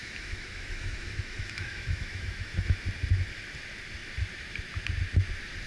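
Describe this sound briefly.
Rushing whitewater of a creek rapid at high water, a steady hiss.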